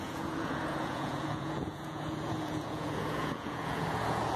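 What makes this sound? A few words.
road traffic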